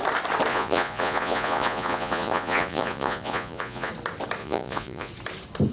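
Applause from a small group, hands clapping densely at first and thinning out toward the end.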